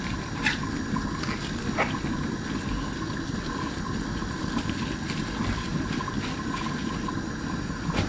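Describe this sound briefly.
Water sloshing and dripping in a pan as lumps of dried bitter leaf are dropped in and pressed under by hand, over a steady hiss.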